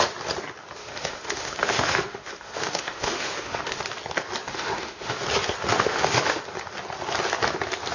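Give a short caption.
Brown paper package crumpling and crinkling as hands tear and cut it open: irregular rustling.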